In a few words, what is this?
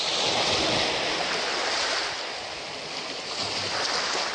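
ocean waves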